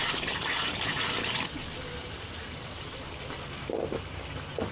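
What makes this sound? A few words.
frying food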